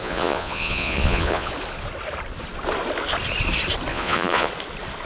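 Spinning reel cranked on a feeder rod to bring in a freshly hooked fish, with water sloshing and splashing as the fish is drawn in; a stronger splash-like surge comes about four and a half seconds in.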